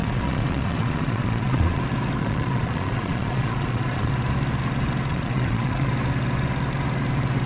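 2010 Hyundai Accent's four-cylinder engine idling steadily, with one small knock about one and a half seconds in.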